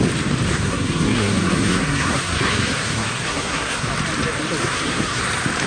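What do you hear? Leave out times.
Wind buffeting the microphone outdoors, a ragged low rumble throughout, with faint voices of a walking crowd underneath.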